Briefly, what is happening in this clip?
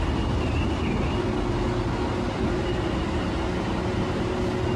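Interior running noise of a Bombardier Innovia APM 300 rubber-tyred automated people mover car: a steady rumble with a held whine.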